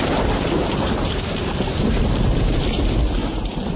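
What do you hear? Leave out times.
Heavy rain with rolling thunder.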